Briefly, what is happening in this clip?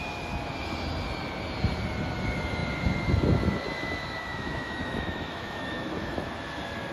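Boeing 737-200's Pratt & Whitney JT8D turbofan engines spooling down after shutdown: a high whine falling steadily in pitch throughout.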